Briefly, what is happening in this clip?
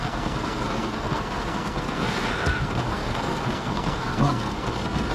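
Heavy rain beating on a car's roof and windshield, heard from inside the car.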